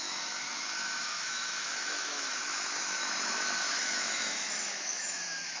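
CopterX 500 electric RC helicopter hovering just off the ground: a steady whine from its brushless motor and gears over the rush of the main rotor. Near the end the pitch and level fall as the helicopter settles onto the grass and the rotor slows.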